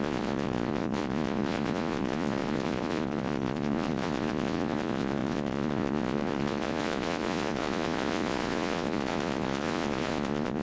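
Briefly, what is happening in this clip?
Aviat Husky A-1B's Lycoming engine and propeller running steadily as the plane rolls on grass sod, with wind buffeting a microphone mounted outside under the fuselage.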